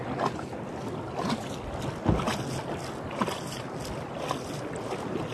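Canoe being paddled across calm water: short paddle splashes about once a second over soft water lapping and a little wind on the microphone.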